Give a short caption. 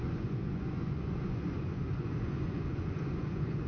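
Steady low roar of a Boeing 747-400's four turbofan engines and the rushing airflow, heard inside the passenger cabin during the landing approach with the wing flaps extended.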